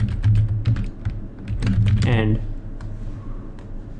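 Typing on a computer keyboard: a quick run of keystrokes through about the first two seconds, then a few scattered strokes.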